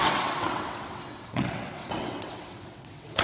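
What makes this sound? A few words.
badminton racket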